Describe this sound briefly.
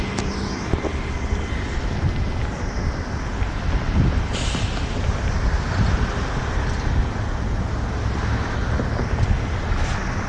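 Steady, loud low rumble of outdoor background noise.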